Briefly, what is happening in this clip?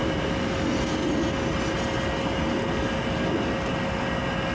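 Union Pacific diesel locomotives approaching slowly, their engines running with a swelling rumble under a steady high tone.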